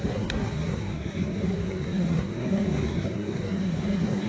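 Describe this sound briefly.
Kawasaki Ninja ZX6R inline-four engine running at a steady cruising note while riding, with wind noise on the microphone.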